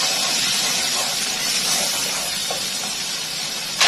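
Tomato sauce and spices sizzling in hot oil in a pot, a steady hiss. About four seconds in, two sharp knocks as the wooden spoon strikes the pot.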